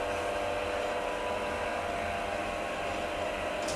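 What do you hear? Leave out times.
DEVE hydraulic elevator car travelling, its pump and motor giving a steady humming whine.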